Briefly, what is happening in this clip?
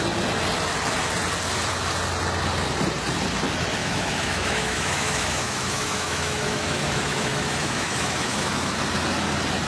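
A convoy of heavy snow plow trucks driving past one after another, their diesel engines running and front plow blades pushing and scraping snow along the road surface: a loud, steady noise with engine hums coming and going as each truck passes.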